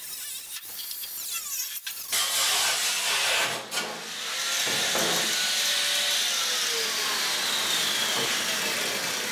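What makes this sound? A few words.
angle grinder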